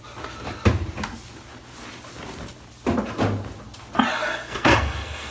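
Freshly washed laundry being stuffed by hand into a Speed Queen tumble dryer's drum: cloth rustling and soft thuds, with a sharp knock about four and a half seconds in.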